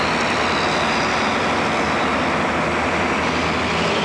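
Fire truck engine running steadily.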